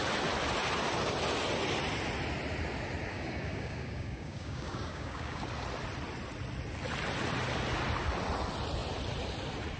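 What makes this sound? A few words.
waves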